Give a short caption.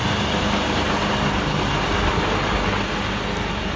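Small truck's engine running as it drives slowly up a narrow street toward and past.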